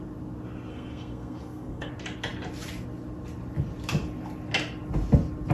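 Light metal clicks and knocks from a single-stage reloading press as the bullet seating die is adjusted and the press handle is worked. There are a few soft clicks, then a quick series in the second half, the loudest a dull knock just after the middle. A steady low hum runs underneath.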